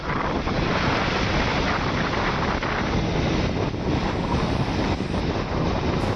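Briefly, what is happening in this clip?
Heavy wind buffeting the microphone on a moving motorcycle, with the bike's running and road noise beneath, steady throughout.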